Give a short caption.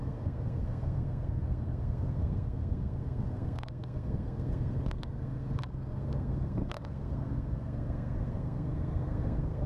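Honda Deauville 650's V-twin engine running at road speed, with wind rushing over the front-mounted action camera's microphone.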